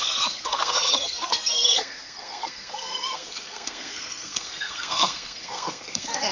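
Langur monkeys calling: loud warbling squeals through the first two seconds, then quieter, with several short cries from about four and a half seconds on.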